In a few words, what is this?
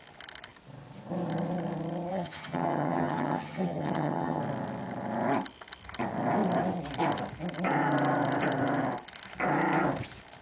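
dog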